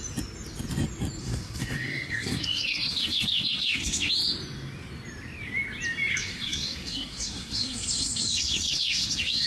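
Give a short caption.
Small birds chirping and singing in repeated quick trills that come and go in spells, over the soft scrape of a hand carving gouge cutting into wood.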